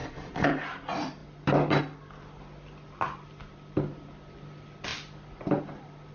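Kitchen knife cutting a bell pepper on a wooden cutting board: about eight irregular sharp knocks of the blade against the board, some with a short scrape, over a steady low hum.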